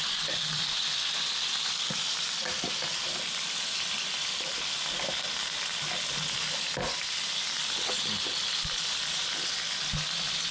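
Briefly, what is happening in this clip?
Whole lobsters sizzling steadily on the hot ribbed plate of a George Foreman electric grill. A few sharp knocks break in as the lobsters are handled and moved about.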